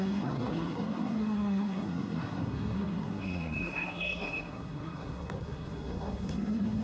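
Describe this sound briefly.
Mercedes-Benz SLR McLaren's supercharged V8 being revved as the car drives slowly past and away.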